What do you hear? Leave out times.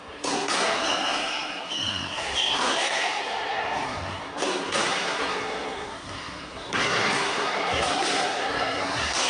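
Squash rally: the ball is struck by rackets and thuds against the court walls again and again at an uneven pace, with short high squeaks of shoes on the wooden court floor in between.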